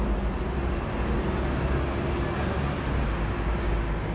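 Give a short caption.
Steady low vehicle rumble with a constant hum running through it.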